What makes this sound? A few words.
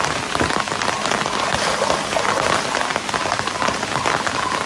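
rain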